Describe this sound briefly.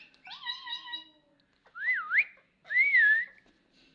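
Indian ringneck parakeets chattering in a quick run of short chirping notes.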